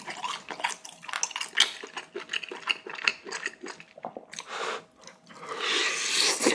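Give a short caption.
Close-miked eating sounds of a person eating pork-bone soup: chewing and biting, with many small crunches, wet mouth clicks and a few louder bursts.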